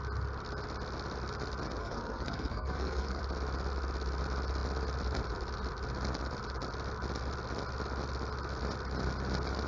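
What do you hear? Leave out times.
Ariens riding mower's engine running steadily, heard close up from a camera mounted on its hood.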